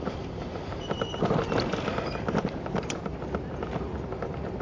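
Bicycle rattling as it rides: a quick uneven run of small clicks and knocks from its loose bell and fittings, with a few louder knocks between one and two seconds in.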